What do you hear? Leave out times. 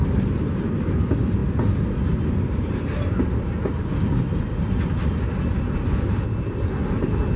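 Freight cars rolling past on the rails, with a heavy wheel rumble and rail clatter.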